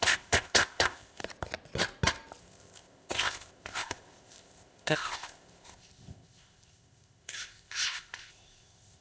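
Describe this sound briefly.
Light handling sounds.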